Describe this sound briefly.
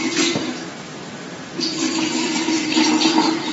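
Water being poured from a plastic container into a small clear flask, trickling faintly.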